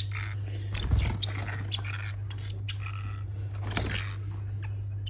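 Paper towel rustling and crinkling in short bursts as a parrotlet tugs it off a kitchen roll, over a steady low hum.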